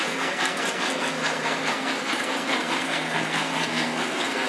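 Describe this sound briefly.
O gauge model trains running on three-rail track: a steady rolling noise of wheels on the rails with a low motor hum and fine, rapid clicking.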